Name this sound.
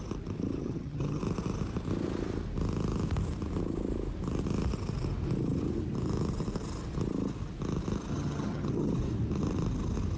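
cat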